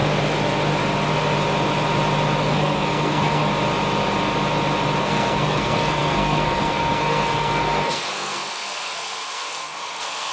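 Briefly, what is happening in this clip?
TsDK5-3 multi-rip circular saw running loud and steady with a held tone from the spinning blades.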